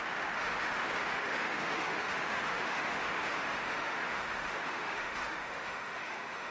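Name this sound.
audience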